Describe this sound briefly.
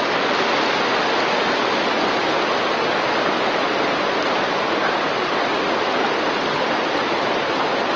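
Rapids on the Southern Bug river: fast shallow water rushing steadily over and between boulders.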